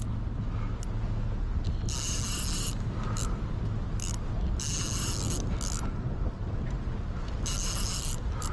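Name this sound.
fishing reel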